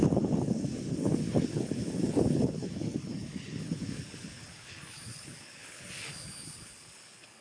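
High-pitched whine of a Blade mCP X micro helicopter's brushless HP-05 motor and rotors, with gusty low buffeting in the first three seconds. The whine wavers and slides lower in the second half as the battery runs flat.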